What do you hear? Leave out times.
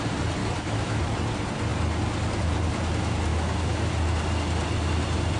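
Tomato harvester and its conveyors running at work.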